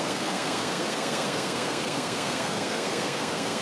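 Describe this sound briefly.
The Grawa Waterfall, a large alpine waterfall, rushing steadily down steep rock slabs in a loud, even roar of falling water.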